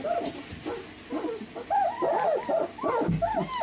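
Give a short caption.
Young puppies whining and yelping in short, high cries that rise and fall in pitch.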